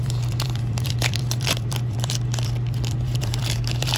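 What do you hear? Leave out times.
A baseball card pack wrapper being torn open and crinkled by hand.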